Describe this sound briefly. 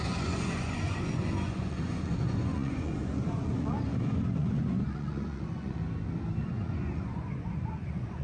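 Busy street traffic, mostly motor scooters with some cars running past in a steady stream, with people's voices close by.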